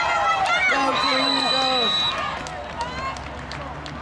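Many voices of spectators and players shouting and cheering during a football play, with a referee's whistle blowing one steady note for about a second, starting about a second in. The shouting drops off after the whistle.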